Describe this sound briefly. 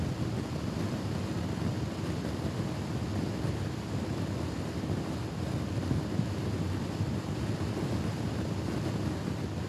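Steady wind rush on the microphone of a moving Honda Forza scooter, with the engine and road noise running underneath.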